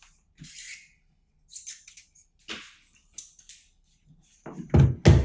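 Hands handling a clamp meter and tools on a work table: scattered rustles and clicks, then two heavy knocks about five seconds in as things are set down or picked up.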